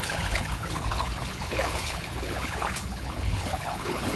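Feet wading through shallow muddy floodwater, sloshing and splashing irregularly with each step, over the trickle of flowing floodwater.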